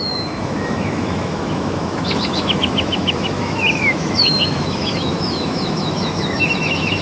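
Several birds singing and calling over a steady hush of outdoor background noise: whistles that sweep down in pitch, quick runs of repeated notes, and chirping near the end.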